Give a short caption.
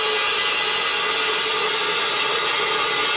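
Metal Devil 14-inch dry-cut metal chop saw running under load, its blade cutting through a piece of metal as a steady, high-pitched grinding whine.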